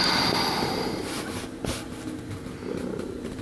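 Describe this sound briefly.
Week-old kittens crawling over each other on a bed sheet.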